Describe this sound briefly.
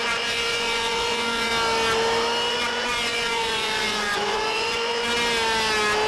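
Electric hand planer running while shaving a wooden board, a steady high motor whine whose pitch wavers as the blades cut.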